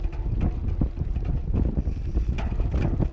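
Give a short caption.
Wind buffeting a GoPro camera's microphone on a mountain bike ridden at speed, over the steady noise of knobby tyres on a dirt fire road and the bike rattling on the bumps.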